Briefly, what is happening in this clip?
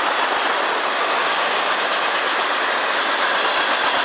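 Freight cars of a CSX manifest train (boxcars, tank cars and covered gondolas) rolling past, a steady noise of steel wheels running on the rails.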